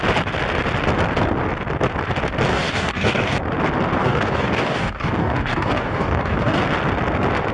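Boeing 757 jet engines running as the airliner passes low on final approach to land, mixed with gusty wind buffeting the microphone.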